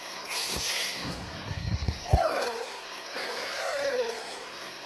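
Baby macaque making two short whimpering calls about halfway through, each sliding down and up in pitch. Just before them there is cloth-and-hand rustling and a single sharp click.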